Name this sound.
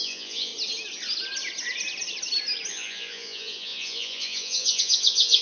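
bird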